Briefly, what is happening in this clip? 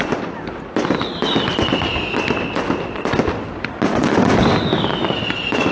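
Aerial fireworks display.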